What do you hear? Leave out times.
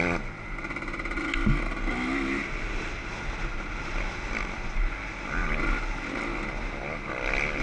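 Dirt bike engine heard from on board, repeatedly revving up and dropping back as the rider works the throttle and gears over the track, with wind buffeting the microphone.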